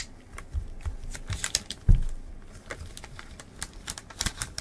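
Hands handling trading cards and their plastic packaging on a desk: scattered small clicks and crinkling rustles, with one low thump about two seconds in.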